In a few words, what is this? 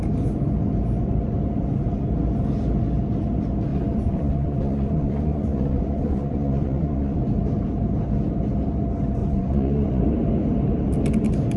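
background rumble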